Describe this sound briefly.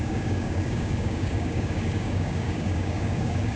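Steady drone of a combine harvester's engine and threshing machinery, heard from inside the cab while it harvests corn.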